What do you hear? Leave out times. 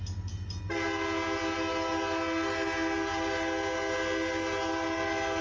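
Diesel locomotive approaching slowly.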